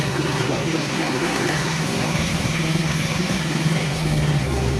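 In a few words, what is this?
tractor engine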